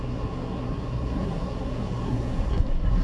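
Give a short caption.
Cat 316E excavator's diesel engine and hydraulics running steadily, heard from inside the closed cab.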